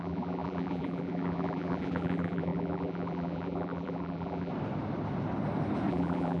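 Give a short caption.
Sawunggalih intercity passenger train, hauled by a diesel locomotive, running through a station.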